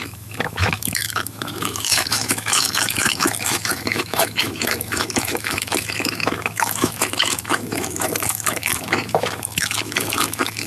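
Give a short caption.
Close-miked chewing of boneless fried chicken in sweet-spicy yangnyeom sauce.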